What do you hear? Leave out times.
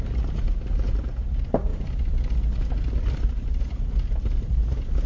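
Car driving along a dirt track, heard from inside the cabin: a steady low rumble of engine and tyres.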